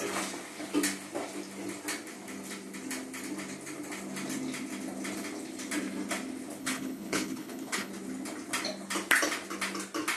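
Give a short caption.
A fork tapping and scraping in a frying pan of cooking eggs, popping the bubbles: many light, irregular clicks over a low steady hum.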